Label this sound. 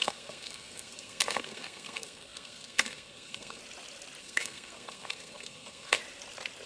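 knocking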